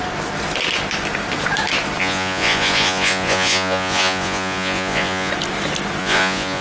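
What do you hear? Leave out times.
Lhasa Apso mother licking and chewing at her newborn puppy to clean it.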